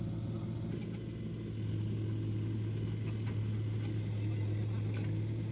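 Diesel engines of a JCB 3DX backhoe loader and a tractor running steadily as the backhoe digs and lifts a bucket of soil, the backhoe picking up a little about two seconds in, with a few faint knocks.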